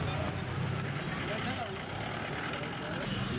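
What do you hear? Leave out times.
A motor vehicle's engine running close by, a steady low rumble with road noise, under faint indistinct voices.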